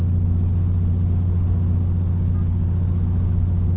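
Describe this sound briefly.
A steady low hum that holds one unchanging pitch.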